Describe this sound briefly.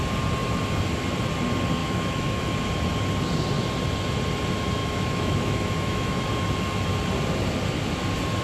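SCM Tech Z2 CNC woodworking machining centre running, a steady loud machine noise with a constant whine.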